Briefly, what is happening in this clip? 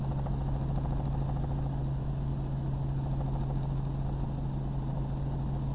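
Helicopter in flight heard from inside the cabin: the steady drone of the rotor and turbine engine, with a strong, even low hum under a broad rushing noise.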